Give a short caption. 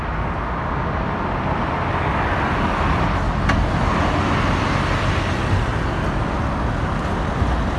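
Road traffic on a busy city street: passing cars, vans and buses make a steady rumble of engines and tyres.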